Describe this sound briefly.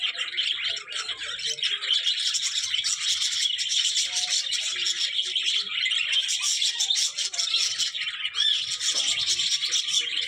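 Several budgerigars chattering continuously, a dense, high-pitched stream of chirps and warbles.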